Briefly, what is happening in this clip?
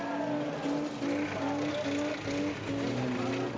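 3-litre banger racing cars running on the track, several engines revving up and down over one another.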